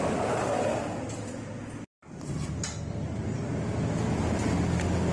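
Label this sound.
workshop ambience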